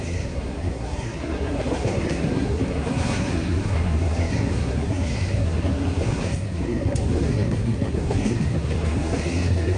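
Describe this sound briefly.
Norfolk Southern double-stack intermodal freight train rolling past: a steady rumble of steel wheels on the rails, with repeated clicks as the cars' wheel trucks cross rail joints.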